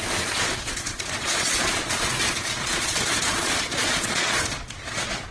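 Gift-wrapping paper crinkling and tearing as a parcel is unwrapped by hand, in irregular rustling bursts, loudest about four and a half seconds in.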